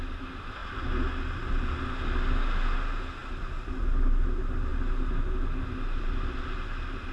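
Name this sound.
wind and waves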